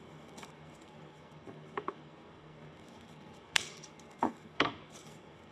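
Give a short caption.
Scissors cutting evergreen sprigs.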